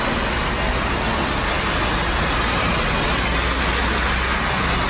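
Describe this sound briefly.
Busy city road traffic: cars, vans and buses running past steadily.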